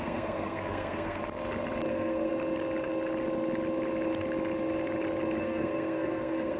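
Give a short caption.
Mazak Integrex mill-turn machine running an OD roughing cycle under flood coolant: the spindle turns a large part while the turning tool cuts, giving a steady machine hum with several held tones.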